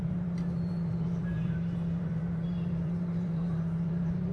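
A steady low hum in the background, with a faint click about half a second in.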